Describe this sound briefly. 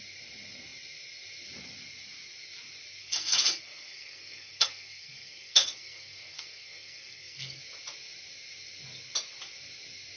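Kitchen utensils and dishes clinking and clattering now and then: a scatter of sharp knocks.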